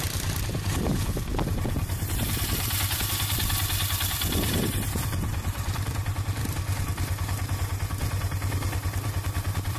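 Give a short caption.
ATV engine running as a four-wheeler is ridden across a grass field, a steady low rumble while it is far off.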